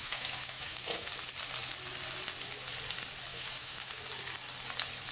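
Hot coconut oil sizzling steadily in a pan on a gas stove, frying crushed ginger and garlic, with scattered small crackles.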